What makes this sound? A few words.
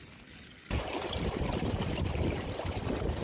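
stream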